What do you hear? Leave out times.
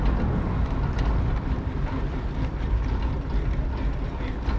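Riding noise from a bicycle: wind buffeting the action camera's microphone over steady tyre and road noise.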